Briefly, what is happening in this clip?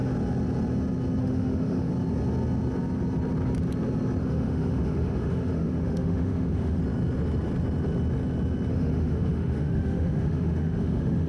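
Cabin sound of an Embraer ERJ-145LR regional jet on the ground: its rear-mounted Rolls-Royce AE 3007 turbofans run with a steady low hum, and whines slowly rise in pitch as the engine speed increases.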